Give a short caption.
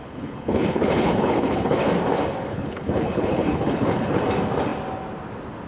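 Street traffic running steadily.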